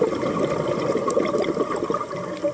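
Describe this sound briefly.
A scuba diver breathing through a regulator underwater: a hissing inhale alternates with louder, bubbly exhalations.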